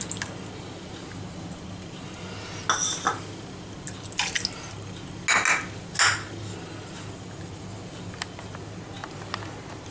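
A few short taps and clinks of small containers against a glass mixing bowl as marinade ingredients are tipped onto raw chicken pieces, the loudest two about five and a half seconds in, over a faint steady low hum.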